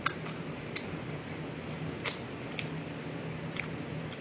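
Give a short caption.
Wet mouth smacks and finger-licking clicks while eating, a handful of short sharp smacks at irregular intervals.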